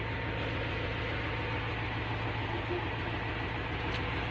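A fishing boat's engine running steadily, a loud, even low drone.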